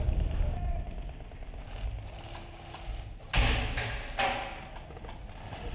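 A sharp thump about three and a half seconds in and a lighter one just under a second later, over a steady low rumble.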